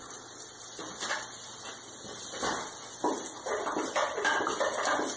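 Hand-held spray wand on a hose spraying liquid up onto wooden joists: a watery hiss with irregular spatter and clatter, louder from about halfway through.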